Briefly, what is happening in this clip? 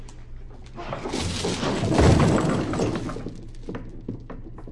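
Soundtrack of a violent struggle in a TV drama: scuffling and thuds.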